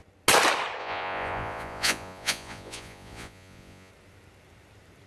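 A single rifle shot from a heavy-barrel Savage .17 HMR bolt-action rimfire rifle about half a second in, its report echoing away over about a second. A few sharp metallic clicks follow as the bolt is worked to eject the case and chamber the next round.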